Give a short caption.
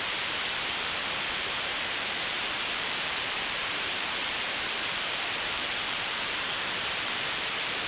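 Wind rushing over an action camera's microphone on a motorcycle at motorway speed: a loud, steady, even noise with no engine note standing out.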